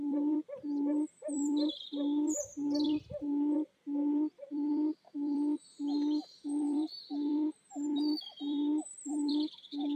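Quail call: one low hooting note repeated very evenly, about one and a half times a second, the lure for a quail trap. Small birds chirp and trill higher up.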